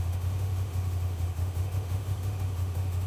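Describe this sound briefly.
A 2024 Moto Guzzi V85 TT's 853 cc air-cooled transverse 90° V-twin idling steadily in neutral, with no revving.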